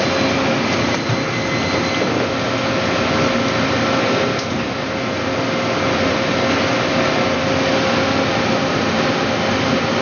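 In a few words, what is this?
CNC machine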